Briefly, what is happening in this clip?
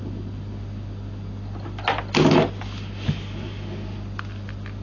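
Hands handling computer cables and plastic connectors.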